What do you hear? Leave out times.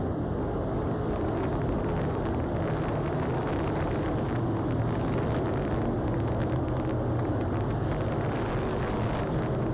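A pack of dirt late model race cars running laps on a clay oval, their V8 engines making a steady, dense drone.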